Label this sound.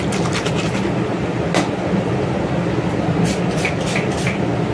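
clicks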